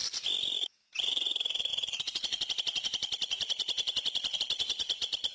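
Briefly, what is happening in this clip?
Green leafbird (cucak ijo) singing in the rapid 'ngentrok' style.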